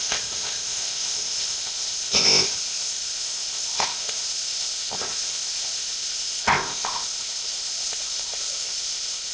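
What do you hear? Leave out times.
Diced vegetables sizzling steadily in a ceramic-lined frying pan.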